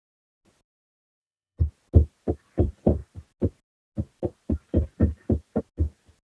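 A run of about sixteen short, soft knocks or taps, unevenly spaced at three or four a second, starting about two seconds in and stopping about a second before the end.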